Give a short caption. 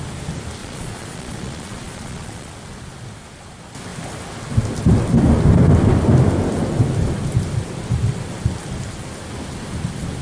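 Thunderstorm ambience: steady rain with rolling thunder.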